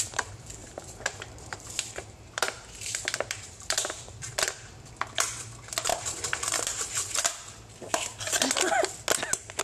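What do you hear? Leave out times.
Handling noise from a camera carried against clothing: fabric rubbing and scraping over the microphone, with many irregular clicks and knocks as the wearer moves.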